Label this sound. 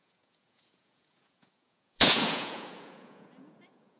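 rifle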